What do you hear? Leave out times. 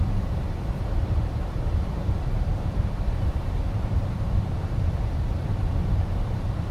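Steady low road and tyre rumble inside the cabin of a moving Chrysler Pacifica Hybrid minivan.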